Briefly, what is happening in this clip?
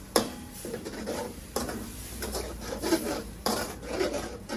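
Metal slotted spatula scraping and clinking against a stainless steel wok while stirring a thin masala gravy.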